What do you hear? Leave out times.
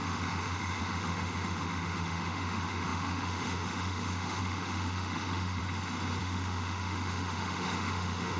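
Komatsu bulldozer's diesel engine running steadily, an even drone with no change in speed.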